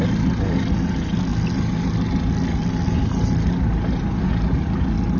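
Boat motor idling, a steady low hum.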